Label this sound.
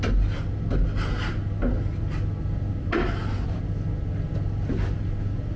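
scraping tool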